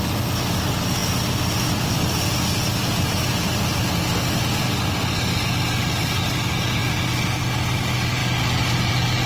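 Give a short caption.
Case IH combine harvesters running while harvesting soybeans: a loud, steady engine hum.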